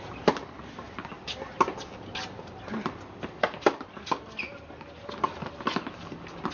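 Tennis balls being struck by rackets and bouncing on a hard court: a string of sharp pops at uneven intervals, the loudest about half a second in, just after the near player's serve toss, with fainter hits from the other courts.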